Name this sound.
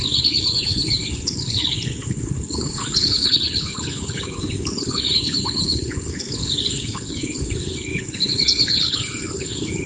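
bird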